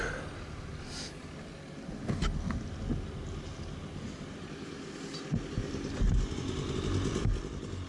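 Dirt bike engines running steadily as a low rumble, with several sharp knocks and thumps, the loudest about five and a half to seven and a half seconds in.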